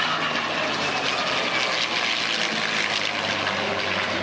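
A jet fighter and a propeller-driven warbird flying past in formation: a steady engine roar, with a high whine that slowly falls in pitch during the first second or so.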